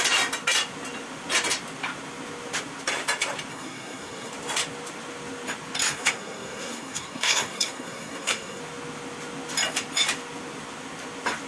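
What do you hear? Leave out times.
Electric welding on steel profile pipe.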